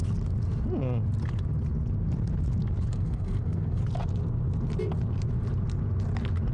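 Steady low rumble of road and engine noise inside a moving car's cabin, with a few faint clicks scattered through it.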